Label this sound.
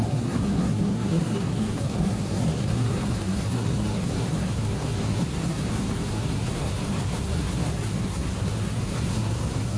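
sprintcar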